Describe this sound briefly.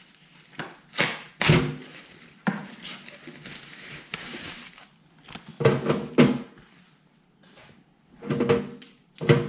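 Unpacking a Picobrew Z1 brewing appliance on a countertop: irregular knocks and thunks as the unit and its foam packing end caps are handled and set down, with rustling of foam and paper between them.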